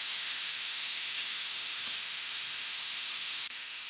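Pork belly sizzling as it grills on a hot pan: a steady hiss that breaks off for an instant near the end.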